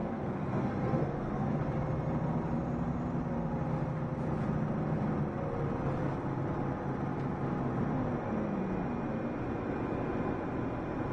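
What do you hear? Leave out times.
Mitsubishi Fuso PDG-AA273KAN diesel city bus heard from inside the cabin while under way.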